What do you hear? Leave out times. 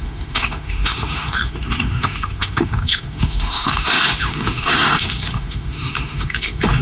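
Close-up biting and chewing of kernels off a corn cob, in irregular crunching bites, a few of them louder. The corn is tough to bite.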